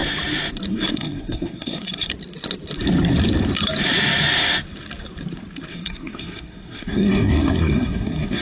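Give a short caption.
Scuba diver breathing underwater through a regulator.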